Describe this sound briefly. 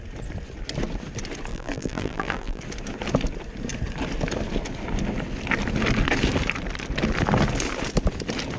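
Commencal Meta AM V4 mountain bike riding over a rocky trail: tyres crunching and clattering over loose stones, with the bike rattling on every hit.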